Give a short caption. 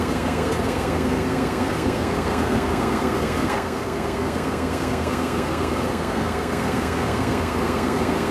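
Steady machine hum and whir of commercial kitchen equipment, with a thin constant high tone over a low drone.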